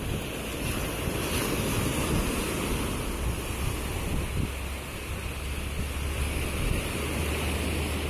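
Sea surf breaking and washing up the sand at the water's edge, a steady rushing wash.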